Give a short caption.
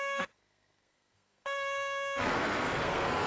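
Commodore 64 data cassette playing back a program tape.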